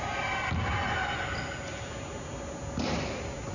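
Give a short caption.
Basketball bouncing on a hardwood gym floor.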